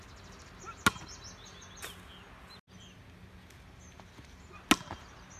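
Two sharp slaps of a hand striking a volleyball on jump serves, one about half a second in and a louder one near the end, over a steady background hiss.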